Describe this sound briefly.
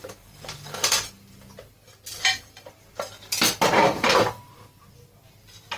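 Irregular metallic clicks, clinks and scrapes from a screwdriver and small metal parts as a heat press's metal control box is taken apart. The sounds come in short clusters with quiet gaps between them.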